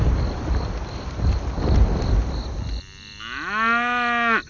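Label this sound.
cow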